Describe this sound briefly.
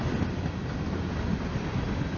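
A CSX freight train's cars (boxcars, tank cars and covered hoppers) rolling past trackside: a steady, loud rumble of wheels on the rails with clacking over the rail joints.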